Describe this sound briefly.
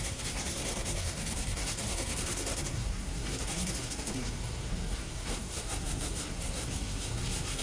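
Graphite pencil scratching on sketchbook paper in many short, quick strokes, faint, over a steady low hum.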